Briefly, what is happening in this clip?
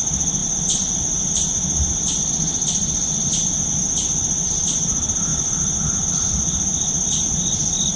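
Steady high-pitched chorus of insects, crickets or similar.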